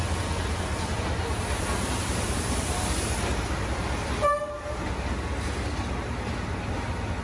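Vietnam Railways D19E diesel-electric locomotive and its coaches rolling slowly past the platform, a steady loud low rumble, with a short horn toot about halfway through.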